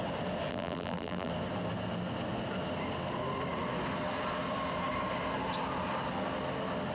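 Drift cars' engines running hard on the course, a loud, steady drone with a pitch that rises and falls about halfway through, and a single sharp click about five seconds in.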